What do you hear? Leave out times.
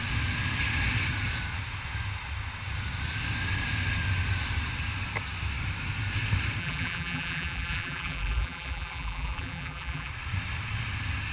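Airflow rushing over the skydiver's camera microphone during a parachute canopy descent, with a faint wavering whistle now and then.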